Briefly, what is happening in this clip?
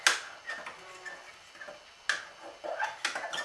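Metal fork clinking against the inside of a ceramic jug while stirring yeast into lukewarm water to dissolve it.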